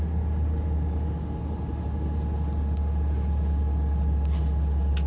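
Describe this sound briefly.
Steady low rumble of an SRT high-speed train (KTX-Sancheon type) heard from inside its driver's cab as it creeps slowly into the station.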